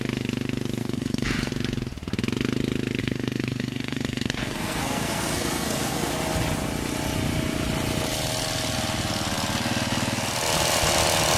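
A steady engine note with a brief dip about one and a half seconds in gives way, about four and a half seconds in, to a quad bike's engine running as it drives, growing louder near the end.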